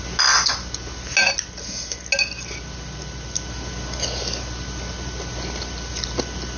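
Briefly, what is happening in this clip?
Close-up eating sounds: chewing boiled chicken, with scattered sharp clinks of a metal spoon against a ceramic soup bowl and plate as soup is scooped, over a faint steady hum.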